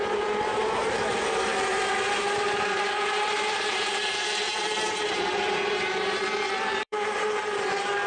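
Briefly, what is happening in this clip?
Racing motorcycle engines running at high revs as several bikes lap the circuit: a continuous engine note with slight rises and falls in pitch.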